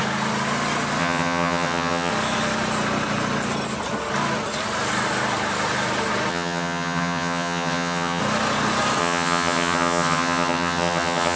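Engine of a small off-road vehicle running steadily as it drives, a constant drone that dips briefly about three to four seconds in.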